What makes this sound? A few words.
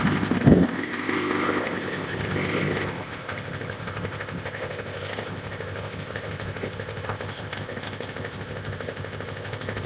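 ATV engine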